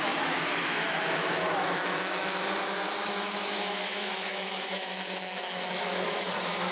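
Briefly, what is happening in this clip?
A pack of Bomber-class stock cars racing around an asphalt oval, several engines running together, their pitch rising and falling as the cars pass.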